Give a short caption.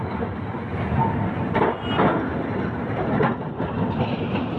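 Calcutta Tramways tramcar running along its rails, a steady loud rumble and clatter heard from inside the car.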